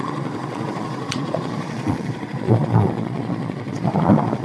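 Steady low rumble of a small fishing boat at sea, with a sharp click about a second in, a few soft knocks, and a louder sharp click near the end.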